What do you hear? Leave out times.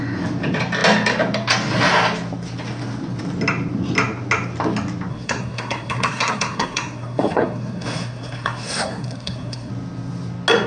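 Irregular metal clinks, clicks and knocks from handling a wood lathe's fittings: the drive centre taken out of the headstock and the workpiece's tenon clamped in the chuck, its jaws tightened with a chuck key. A steady low hum runs underneath.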